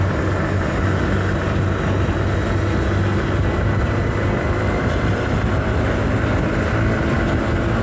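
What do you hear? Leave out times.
A 150cc single-cylinder motorcycle engine running steadily at road speed, with wind and road noise on the microphone.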